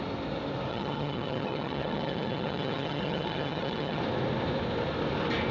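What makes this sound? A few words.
truck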